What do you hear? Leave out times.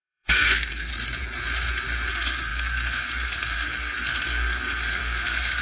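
Small geared DC motor running under speed control, spinning a wheel: a steady high whine over a low hum.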